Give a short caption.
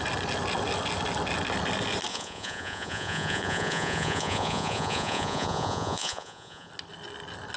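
A flathead screwdriver scraping and prying at the small metal tabs of a timer motor's cover, with a few sharp metallic clicks spread through.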